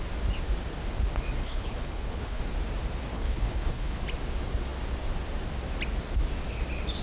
Soundscapes > Nature
Birdsong at Lake Clark National Park
Alaska, Bird, Thursh